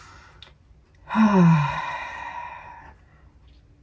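A woman draws a breath, then lets out one long, voiced sigh starting a little over a second in, falling in pitch as it trails off.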